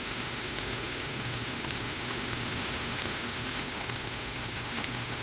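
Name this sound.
frying food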